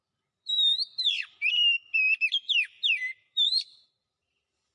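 Oriental magpie-robin singing one phrase of clear whistled notes with quick downward slurs. The phrase starts just under a second in and lasts about three seconds.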